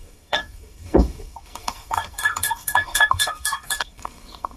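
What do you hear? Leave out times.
Glassware being handled: a couple of light clicks, a single dull knock.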